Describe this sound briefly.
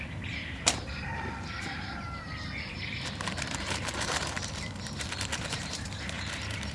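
Small birds chirping over and over.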